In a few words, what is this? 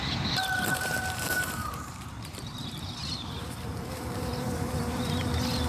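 honeybee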